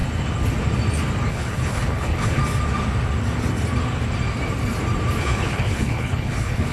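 Freight train of container flatcars rolling past: a steady low rumble of steel wheels on the rails, with a faint thin high tone running through it.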